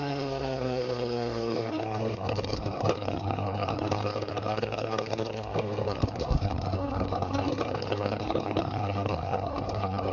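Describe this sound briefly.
Yamaha XJ6's inline-four engine heard from on board while riding, its pitch rising and falling again and again as the throttle is opened and closed through the bends. Wind noise on the microphone throughout.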